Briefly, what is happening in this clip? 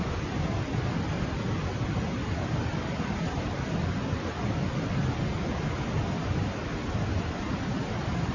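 Winter forest stream flowing: a steady, unbroken rush of running water, with no birdsong.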